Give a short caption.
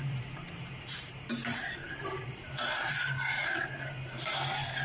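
Steel ladle stirring sago pearls in water in a stainless steel pan: a few light clinks against the pan.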